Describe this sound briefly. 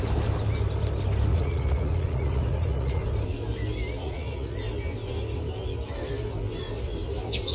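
Small birds chirping and singing in a reedbed and field.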